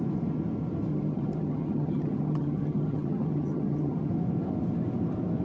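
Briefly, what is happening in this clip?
Cabin noise inside a Boeing 777-200ER airliner on final approach: a steady, even rush of airflow and jet engine noise heard from a window seat over the wing.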